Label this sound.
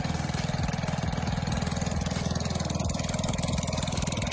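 boat engine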